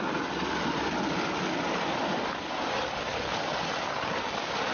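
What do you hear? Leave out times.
Snow shovel scraping along an asphalt driveway, pushing a load of broken ice and slush in one continuous scrape.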